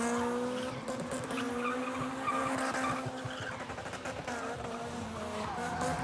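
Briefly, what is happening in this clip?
Car engine held at high revs, its pitch wavering slightly up and down, while the tyres spin and squeal on the tarmac.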